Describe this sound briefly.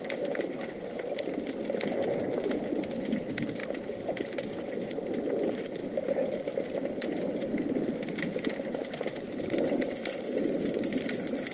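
Muffled underwater sound picked up through an action camera's housing: a low, uneven rush of moving water with many faint scattered clicks.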